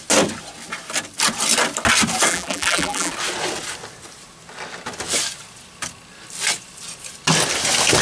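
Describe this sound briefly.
Cement work with hand tools.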